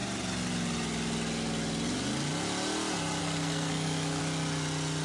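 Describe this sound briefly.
Lifted square-body Chevrolet pickup's engine revving hard under load as the truck churns through deep mud.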